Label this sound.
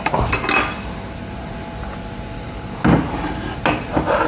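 metal tools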